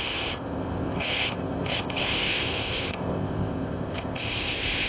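Fishing reel's drag buzzing in several abrupt spurts as a hooked salmon pulls line off against the bent rod, over the steady low rumble of the boat's outboard motor.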